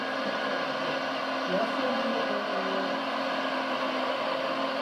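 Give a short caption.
Sound module of a Premacon 1:14.5 RC Liebherr R956 excavator playing a steady diesel engine drone that imitates the full-size machine while it digs.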